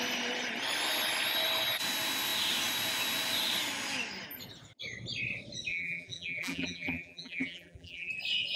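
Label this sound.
blender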